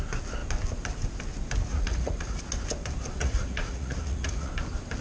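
Trials unicycle hopping and balancing in place on brick pavement: a run of quick, irregular clicks and taps, about three or four a second, over a low rumble.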